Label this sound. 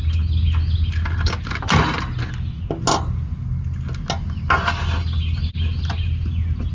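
pliers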